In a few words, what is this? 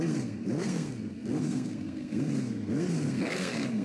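ATV engine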